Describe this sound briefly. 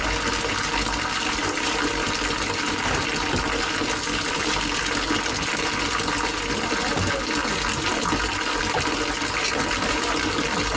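Steady running water, with faint voices in the background.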